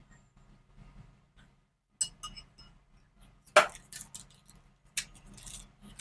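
Steel ladle and utensils clinking against metal as a fried fritter is lifted from the kadai and the ladle is set down on the steel stovetop: a series of sharp clinks, the loudest about four seconds in.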